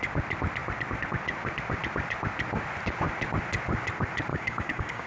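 Rain drumming on an uninsulated tiled roof: a steady hiss with dense sharp taps, several a second, recorded so loud that the audio is distorted. It stops abruptly at the end.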